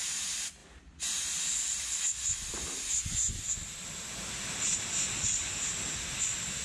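Compressed air hissing from a handheld air blow gun aimed at a spark plug, blowing wire-brush dust and carbon crumbs out of it: a blast of about a second, a short pause, then one long continuous blast.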